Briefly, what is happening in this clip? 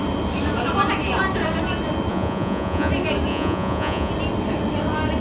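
Singapore MRT train heard from inside the carriage, running steadily along the track with a continuous rolling noise and a few steady whining tones.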